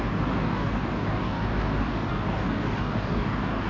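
Loud, steady machinery noise from a cement plant's bag-loading conveyor area: an even rushing noise with a low hum beneath, without distinct knocks or changes.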